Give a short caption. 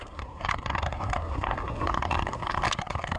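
Ride noise of a bicycle on rough, patched city asphalt, picked up by a camera on the bike: a steady low rumble with frequent rattling knocks as the bike jolts over the bumps, and street traffic around it.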